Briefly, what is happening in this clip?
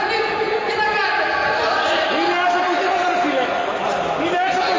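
Several people talking and calling out at once in a reverberant gym hall, with a few short knocks among the voices.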